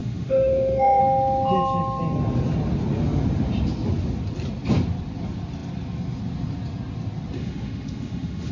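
Canada Line SkyTrain's door-closing chime: three tones, each higher than the last, sounding one after another and ringing on together, over the steady low hum of the train at the platform. A single sharp knock follows about four and a half seconds in, just before the train departs.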